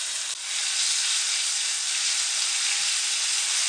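Ground spice paste sizzling steadily in hot oil in a frying pan, with curry leaves and fenugreek seeds frying alongside, briefly dipping about half a second in.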